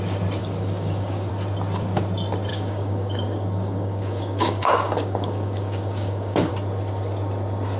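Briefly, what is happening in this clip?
Kitchen knife cutting broccoli on a wooden cutting board.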